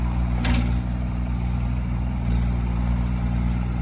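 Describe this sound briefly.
Kubota KX121-2 mini excavator's diesel engine running steadily while the boom, arm and bucket are worked hydraulically.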